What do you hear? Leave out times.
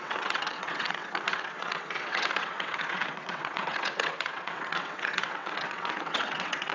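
Marble machine running: steel marbles rolling and clicking along the mini golf tracks and dropping through the holes, over a steady clatter from the marble lift. The clicking and rattling go on without a break.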